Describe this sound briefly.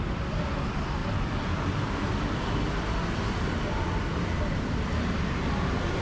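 Steady city street noise: road traffic running by with a constant low rumble, and faint voices in the background.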